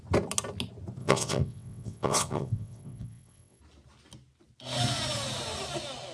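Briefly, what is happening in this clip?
Irregular scraping and knocking of hand tools working at the old saw's handle screw.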